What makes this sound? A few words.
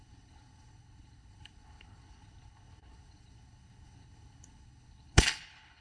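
rifle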